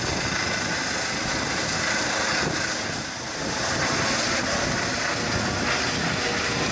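Rescue helicopter's rotor and turbine running steadily as it climbs away overhead after takeoff, with a brief dip in level about three seconds in.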